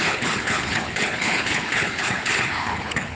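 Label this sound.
crowd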